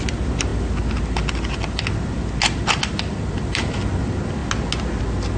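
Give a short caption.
Irregular sharp clicks and taps of a flat metal prying tool working around the edge of a 1st-generation iPod Nano's metal case as it is prised open, with handling of the player between them.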